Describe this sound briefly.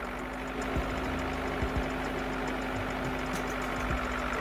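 Tractor engine idling steadily, with a knocking chug and a steady low hum.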